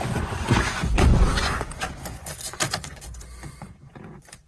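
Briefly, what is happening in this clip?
Clicks and rustles of handling in a car cabin.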